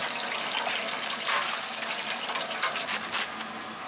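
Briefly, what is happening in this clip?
Battered jeon sizzling hard in oil on a flat griddle.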